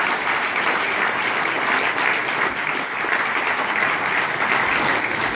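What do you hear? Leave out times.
Audience applauding steadily, a dense mass of hand claps from a concert hall full of seated listeners.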